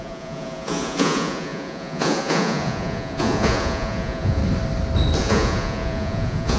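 Squash rally: the ball is struck by rackets and hits the court walls in sharp, echoing cracks that come in quick pairs about every second and a half. A sneaker squeaks briefly on the wooden floor near the end.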